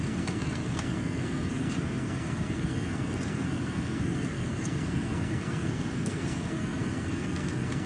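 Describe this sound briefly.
Steady low rumble and hiss of a car, heard from inside its cabin, with a few faint clicks.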